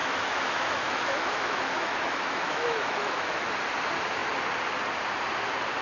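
Steady rush of a stream flowing over rocks, an even hiss with little low end.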